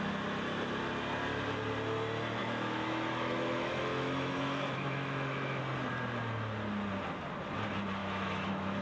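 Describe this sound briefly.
Porsche 996 Cup car's flat-six engine at racing speed, heard from inside the car.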